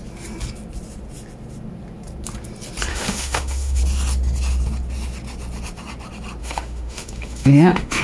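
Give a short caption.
Hands handling paper scraps: quiet rustles and light taps, with rubbing as a torn paper strip is pressed flat onto a book page.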